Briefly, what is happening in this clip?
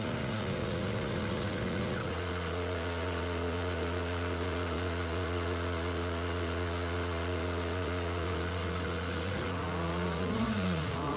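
Chung Yang 26cc two-stroke gas engine of a 1/5-scale RC car idling steadily.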